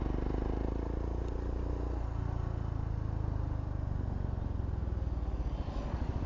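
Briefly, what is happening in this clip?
Motorcycle engine running at riding speed, a steady low rumble with wind rush, its pitch shifting now and then.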